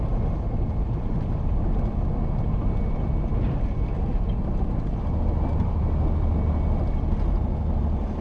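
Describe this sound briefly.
Semi-truck's diesel engine and tyre noise droning steadily inside the cab while cruising.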